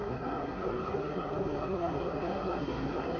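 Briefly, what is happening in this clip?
Kawasaki 7000-series Metrorail subway train pulling into an underground station and braking. Its traction motors whine in several tones that fall in pitch as it slows, over the rumble of the train.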